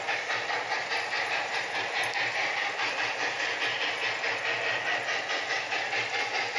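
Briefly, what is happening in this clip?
Steam locomotive sound.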